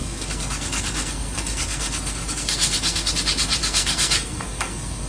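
A 120/180 nail file rubbed in quick back-and-forth strokes against a clear plastic false nail tip, a rapid rasping that stops about four and a half seconds in, followed by one light tap.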